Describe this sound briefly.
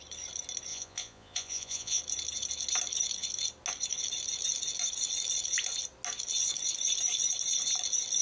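A utensil beating liquid ingredients in a mixing bowl: rapid clinking and scraping against the bowl.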